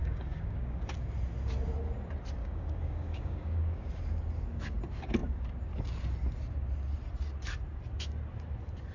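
The power tailgate of a 2020 BMW X5 finishing its close and latching shut with one sharp thud at the very start. After it a steady low rumble runs on, with scattered light clicks and knocks as a rear door is opened about halfway through.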